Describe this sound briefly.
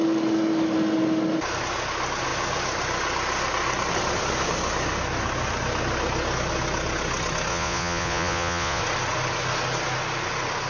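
Engine-driven farm machinery running.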